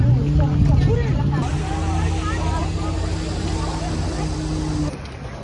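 Steady low hum of an idling engine under the chatter of many people walking past. The sound drops and changes about four and a half seconds in.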